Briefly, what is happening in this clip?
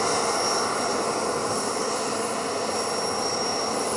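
Boeing F/A-18F Super Hornet's twin General Electric F414 turbofan jet engines.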